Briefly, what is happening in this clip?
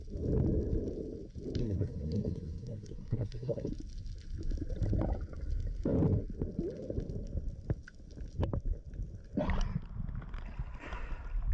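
Muffled underwater sound of water rushing and gurgling against a submerged camera, in uneven deep surges with several louder bursts.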